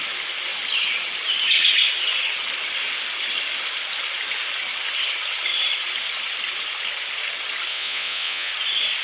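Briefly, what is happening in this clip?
Forest ambience.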